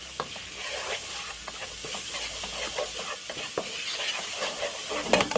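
Chopped onion, garlic and spring onion frying in oil in a nonstick pot, sizzling steadily as a wooden spoon stirs and scrapes through them. A quick run of sharp knocks comes near the end.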